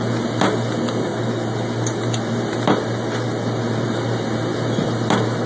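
Three sharp clicks, a little over two seconds apart, over a steady low hum and hiss.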